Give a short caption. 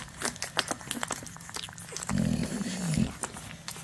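Newborn American Bully puppies suckling, with many small wet clicks and smacks.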